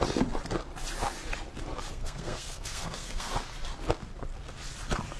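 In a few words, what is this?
shaved ice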